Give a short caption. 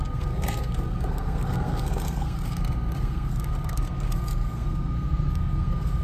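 Steady low rumble of a car's engine idling, heard from inside the cabin, with a thin steady whine over it and a few small clicks.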